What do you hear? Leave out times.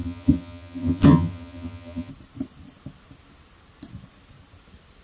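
Light metallic clicks and taps of a hook pick working the pins of a pin-tumbler challenge lock under tension.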